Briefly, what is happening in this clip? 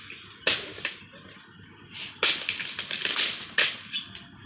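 Sharp chopping knocks of a dodos, a chisel blade on a pole, striking into the fronds and fruit-bunch stalk of a low oil palm.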